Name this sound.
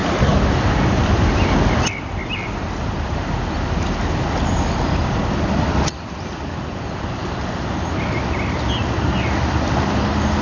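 river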